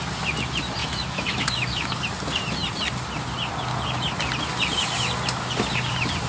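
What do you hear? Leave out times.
Young chicks, about four weeks old, peeping continuously inside a covered brooder.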